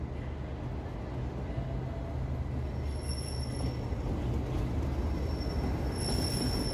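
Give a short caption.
Class 37 diesel locomotive, with its English Electric V12 engine running, hauling coaches past with a steady low rumble. Several short high-pitched wheel squeals come through over it.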